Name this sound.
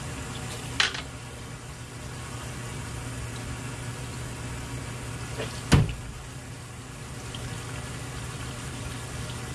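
running water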